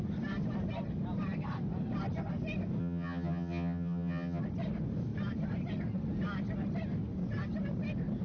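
Airliner cabin noise in flight: a loud, steady low roar. Voices carry on over it throughout.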